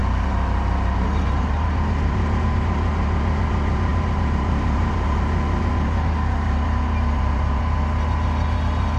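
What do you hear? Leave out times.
Frontier OS27 portable bandsaw mill running, its petrol engine driving the band blade through a spruce log.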